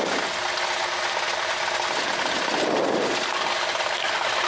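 1978 Cessna 172 Skyhawk's four-cylinder Lycoming engine running at low taxi power, heard from inside the cabin as a steady hum and hiss. Two short swells in the sound come near the start and about two and a half seconds in.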